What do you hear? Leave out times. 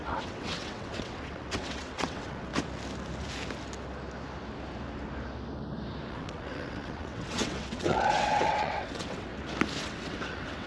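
A guy line being wrapped round a tree trunk and tied off by hand: scattered light clicks and rustles of cord handling.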